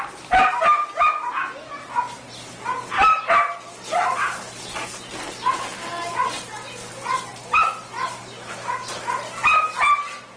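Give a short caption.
Siberian husky puppies, about five weeks old, yipping and whimpering in many short, high squeaks throughout, with occasional knocks.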